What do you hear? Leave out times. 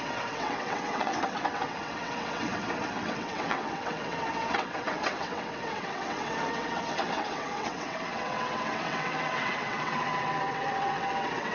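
CNG Autocar ACX garbage truck with a Dadee Scorpion automated side loader working its arm: a hydraulic whine that wavers in pitch over the engine's hum.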